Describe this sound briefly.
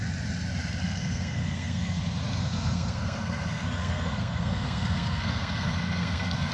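New Holland CX5080 combine harvester running steadily while harvesting dry grain maize, slowly getting louder as it comes closer.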